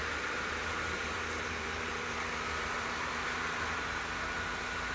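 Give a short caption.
Tractor diesel engines running steadily while a tractor-drawn dump trailer tips a load of chopped maize.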